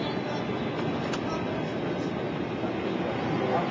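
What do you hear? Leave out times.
DAF SB220 single-deck bus with Optare Delta body heard from inside the passenger saloon while under way: the diesel engine running steadily under load, with road and body noise.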